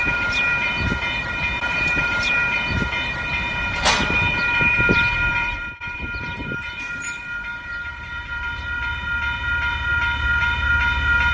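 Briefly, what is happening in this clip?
Railway level-crossing warning bells ringing in a steady repeating rhythm.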